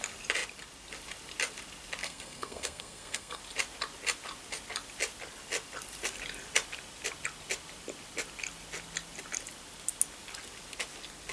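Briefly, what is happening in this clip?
A person chewing a mouthful of crab stick salad with mayonnaise, mouth closed: faint, irregular wet clicks and small crunches.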